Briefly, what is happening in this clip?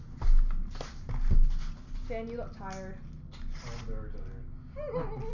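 Hockey card packs being torn open and their wrappers crinkled by hand, an irregular run of crackles and short tearing sounds, with cards riffled in between.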